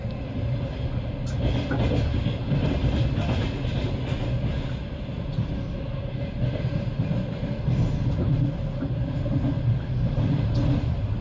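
Passenger train running along the track, heard from inside the carriage: a steady low rumble with a few faint knocks.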